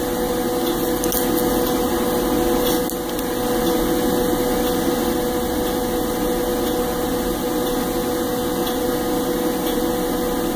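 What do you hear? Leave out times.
Steady low electrical hum, with a few small clicks.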